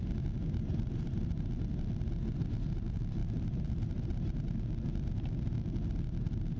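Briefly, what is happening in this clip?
Jet airliner cabin noise in flight: a steady low rumble of engines and airflow heard from inside the passenger cabin, unchanging throughout.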